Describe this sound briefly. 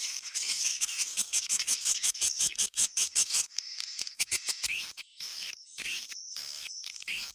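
Edited, mixed recording of edible-nest swiftlets calling: dense, rapid high-pitched twittering and clicking chirps.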